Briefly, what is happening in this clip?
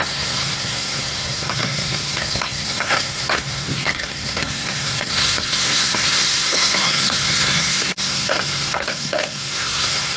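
Hot oil sizzling in a wok while a metal spatula stir-fries the food, with many quick scrapes and clicks of the spatula against the wok.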